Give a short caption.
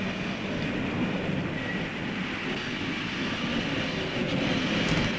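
Truck engine running as the truck drives past, with a steady background hiss.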